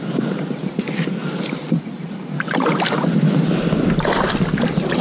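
Water splashing and lapping against a kayak's plastic hull, with small knocks early on and louder splashes about three seconds and about four and a half seconds in.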